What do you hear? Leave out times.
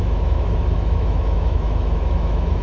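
Scania N230UD double-decker bus's five-cylinder diesel engine idling steadily, heard inside the bus on the upper deck.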